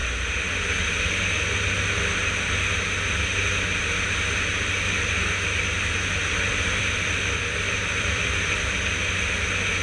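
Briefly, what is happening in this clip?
Yakovlev Yak-52's nine-cylinder radial engine and propeller running in flight, heard from a wing-mounted camera with steady wind rush over the microphone.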